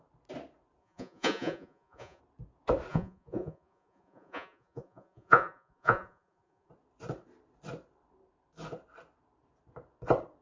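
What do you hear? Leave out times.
Kitchen knife chopping mango on a wooden cutting board: irregular knocks of the blade striking the board.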